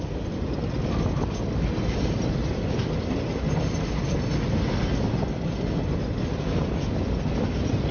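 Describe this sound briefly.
Empty flat wagons of a freight train rolling past close by, their steel wheels running on the rails in a steady, unbroken noise.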